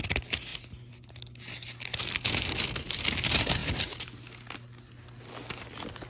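Bible pages being turned by hand: paper rustling and crinkling, loudest about two and a half to three and a half seconds in, then dying away.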